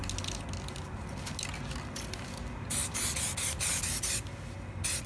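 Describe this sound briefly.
Aerosol spray-paint can hissing in a series of short bursts.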